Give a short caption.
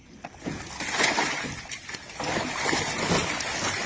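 Catfish splashing and thrashing at the water surface as they are tipped out of a hoop net over a boat's side.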